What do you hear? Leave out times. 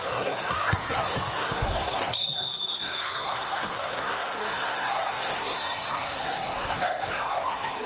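Live gym sound of a basketball game in a large hall: a ball bouncing on the hardwood, sneakers squeaking and voices calling across the court.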